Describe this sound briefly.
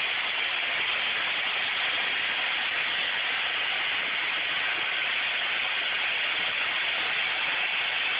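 Motoman welding robots' arcs hissing loudly and steadily.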